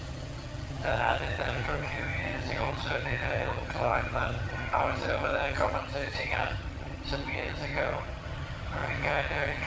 Jacksons Ln, Scarborough, UK - gold cup 2022 ... classic s'bikes ... practice ...
the steve henshaw gold cup 2022 ... classic superbikes practice ... dpa 4060s on t-bar on tripod to zoom f6 ...